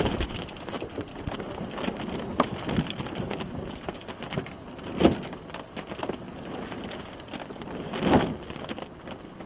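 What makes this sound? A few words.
water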